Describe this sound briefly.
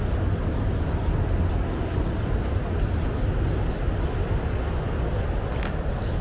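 Steady low rumble of outdoor background noise.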